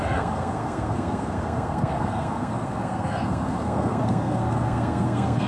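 Outdoor soccer-field ambience: a steady low rumble with a few faint, distant shouts from players or spectators on the field.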